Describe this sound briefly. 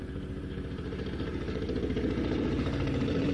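Spray helicopter flying low passes, its rotor beat and engine swelling and fading as it comes near and goes away.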